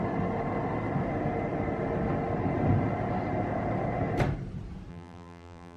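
A household appliance humming with several steady whining tones, then switching off with a sharp click about four and a half seconds in, leaving quiet room tone.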